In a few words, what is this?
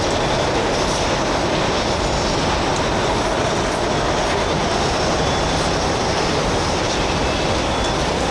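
ambient noise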